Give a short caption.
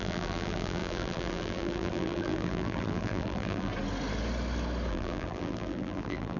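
Heavy diesel engines of a garbage truck and a backhoe running and driving off, the engine pitch rising and falling several times as they pull away.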